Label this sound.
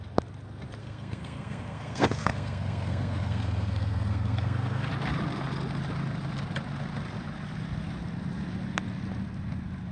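engine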